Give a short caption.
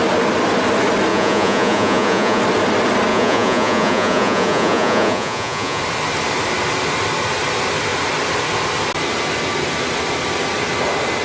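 Steady noise of factory machinery running in a molded wood pallet plant, with faint steady whining tones over a broad rumble.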